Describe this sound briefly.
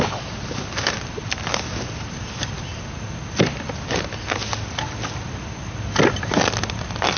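Clamshell post-hole digger being jabbed into sandy loam, its blades biting into the ground in a few sharp chops.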